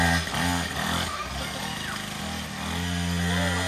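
Small petrol engine of a mini dirt bike blipped several times in quick succession, its pitch rising and falling with each blip. It then runs at a steady pitch as the bike moves off.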